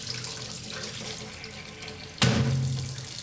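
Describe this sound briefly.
Kitchen tap running into a sink while washing up, with five louder, sudden sounds of things being handled in the sink.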